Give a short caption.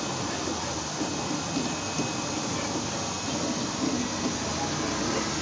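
Vulcan FC-500VC flatbed cutting plotter running as its cutting head works across a sticker sheet: a steady mechanical hum with a constant hiss over it.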